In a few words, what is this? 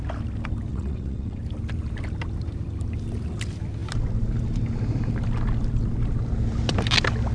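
wind and water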